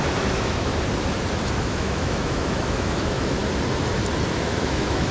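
Steady rush of a mountain headwater stream, water pouring over rocks.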